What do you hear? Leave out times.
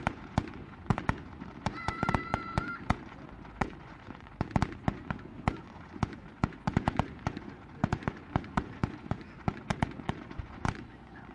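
Aerial fireworks: a dense, rapid crackling and popping of many shell bursts.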